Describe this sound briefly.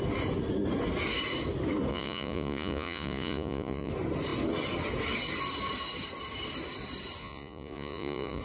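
ScotRail electric multiple unit rolling slowly into the platform, its wheels squealing with thin high tones and clicking over rail joints and points, loudest as the leading cars pass.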